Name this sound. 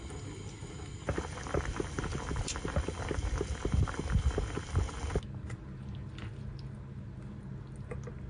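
boiling soup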